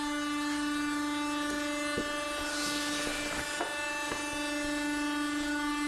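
Steady electric hum of a swing-arm leather clicker press's motor left running. About two and a half seconds in, a leather hide is dragged and flapped on the bench with a rustle, with a few light knocks around it.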